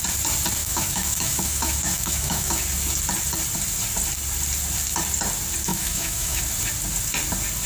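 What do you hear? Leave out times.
Minced garlic sizzling in hot cooking oil in a stainless steel wok while being fried until fragrant, stirred with wooden chopsticks that tick against the pan.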